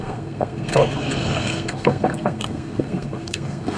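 A person eating ice cream off a spoon: faint mouth and chewing sounds with a few small clicks, the sharpest about a second in.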